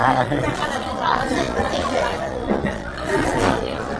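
Indistinct chatter of several voices in a busy restaurant dining room, no words clear.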